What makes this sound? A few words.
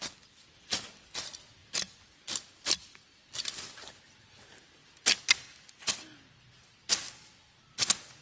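machete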